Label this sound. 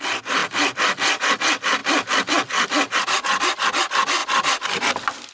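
hand saw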